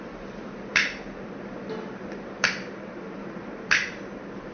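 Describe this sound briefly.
Hi-Fi modular rocker switch being flicked on and off by finger.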